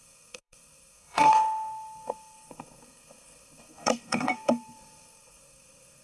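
An air rifle shot about one and a half seconds in: a single sharp crack with a metallic ring that dies away over about a second. About three seconds later comes a quick run of about five metallic clicks and clacks from the rifle's action, one ringing the same way.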